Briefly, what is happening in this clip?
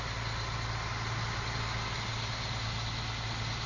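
River ferry's engine running steadily under way, a deep constant drone, with a rush of water and wind over it.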